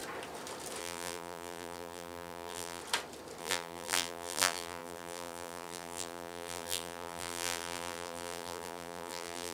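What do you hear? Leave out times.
Plastic parts bag being handled and opened, rustling and crinkling.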